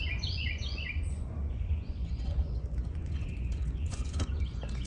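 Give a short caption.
A songbird singing three phrases of rapid repeated chirps.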